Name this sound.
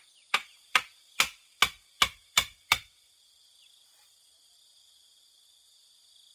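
chopping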